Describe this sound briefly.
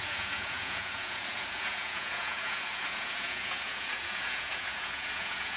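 Train running on the rails: a steady, loud mechanical clatter and rumble that does not let up.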